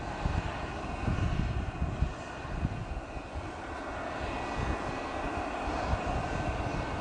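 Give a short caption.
McDonnell Douglas MD-81's rear-mounted Pratt & Whitney JT8D turbofans running as the jet taxis and turns onto the runway: a steady high whine over an uneven low rumble.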